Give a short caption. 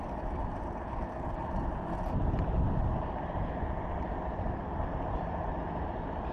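Road traffic passing close to a moving bicycle: motor vehicles, among them a minibus and a bus, go by in swells of engine and tyre noise.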